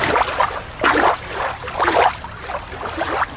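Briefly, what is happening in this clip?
Shallow river water lapping and splashing at the shore's edge in a few irregular splashes, around a small plastic toy just dropped in.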